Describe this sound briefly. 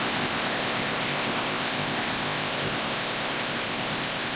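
Large waterfall pouring into a plunge pool: a loud, steady rush of falling water.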